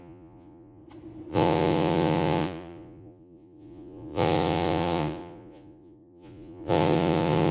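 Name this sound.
impact wrench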